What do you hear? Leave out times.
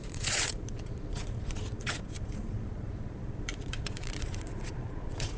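Dry onion skin being peeled: short papery crackles and tearing rustles at irregular intervals, over a faint steady low room hum.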